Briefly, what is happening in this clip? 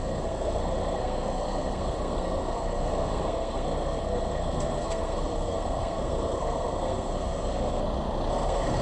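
Road traffic close by: car and bus engines running in a queue, a steady rumble with a few sharp clicks.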